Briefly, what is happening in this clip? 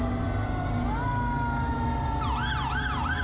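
Fire truck sirens wailing.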